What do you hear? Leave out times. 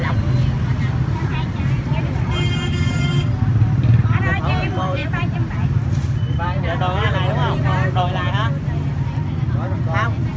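Steady low rumble of street traffic under scattered voices of people talking nearby.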